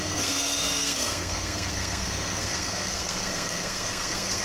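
Philips HR1595 hand mixer on its rotating-bowl stand running steadily, its beaters churning cream that is separating into butter. Near the start the motor briefly runs louder and higher for about a second, then settles back to its steady hum.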